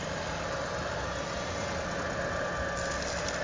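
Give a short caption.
Electric motors and gearboxes of a Huina 1593 RC excavator whining steadily as its arm and bucket work into gravel, with a few short clicks.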